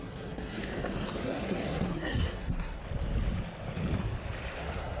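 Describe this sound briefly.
Seawater washing against the shoreline rocks, with gusts of wind rumbling on the microphone.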